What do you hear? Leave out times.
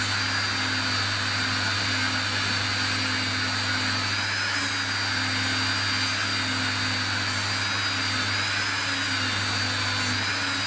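Dremel rotary tool driving a flexible-shaft handpiece with a polishing pad, buffing jumbo guitar frets with polishing paste: a steady high motor whine over a low hum, its pitch dipping slightly a few times. A racket.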